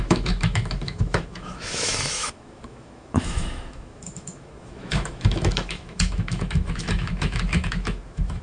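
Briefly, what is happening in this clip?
Computer keyboard typing in quick, uneven runs of keystrokes.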